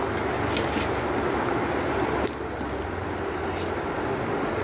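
Fingers mixing rice and curry on a steel plate: soft squishing with a few light clicks, over steady background noise.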